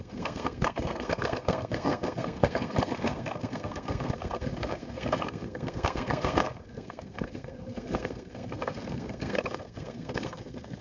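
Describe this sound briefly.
Folding canvas wagon being pulled along, its wheels rolling and the frame and load rattling: a continuous rough rumble full of small knocks, heard from inside the wagon.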